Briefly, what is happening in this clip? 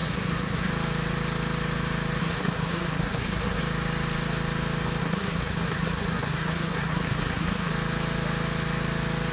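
Pressure washer's engine running steadily at a constant speed, with the hiss of the wand spraying water onto a semi-truck cab.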